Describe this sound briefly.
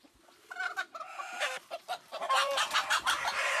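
Domestic chickens clucking.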